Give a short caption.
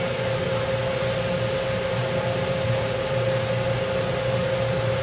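A boat's engine running steadily, heard on board: a constant low hum with a steady high whine over it and an even hiss beneath.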